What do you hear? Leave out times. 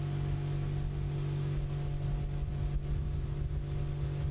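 Mercury 40 hp four-stroke EFI outboard running at a steady cruising speed, its pitch holding constant, as it drives a pontoon boat. A dense rush of wind and water from the moving boat sits under the engine.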